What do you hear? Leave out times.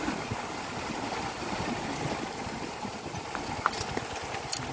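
Motorcycle running at low road speed as it is ridden, with wind noise on the microphone.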